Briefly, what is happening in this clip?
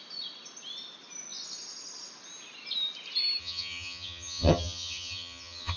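Dense chorus of many birds chirping and whistling together.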